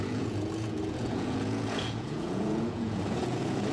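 Several demolition derby cars' engines running and revving together, their pitches rising and falling over a steady low drone, with one short sharp knock about halfway through.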